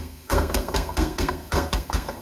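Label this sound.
spatula stirring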